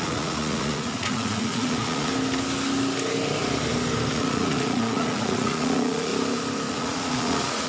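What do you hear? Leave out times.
Motorcycle engine running at low speed, its pitch rising and falling a little, over a steady rushing hiss.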